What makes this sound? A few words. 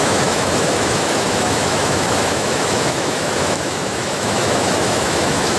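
rain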